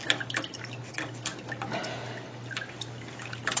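Irregular small clicks and taps of cable connectors being handled and fitted onto an RCA-10 ultrasonic corrosion scanner, over a steady low hum.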